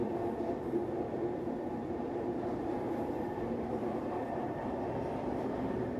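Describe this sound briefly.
Interior of a Kawasaki C151 metro train running through a tunnel: a steady rumble of wheels and running gear with a constant motor hum.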